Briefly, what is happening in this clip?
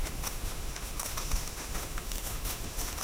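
Guinea pigs and a budgie nibbling and tearing leafy greens: faint, scattered crunches and soft crackles of chewing.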